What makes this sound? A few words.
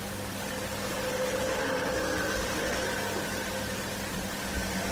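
hum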